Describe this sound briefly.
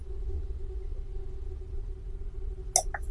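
A few computer mouse clicks over a faint steady hum.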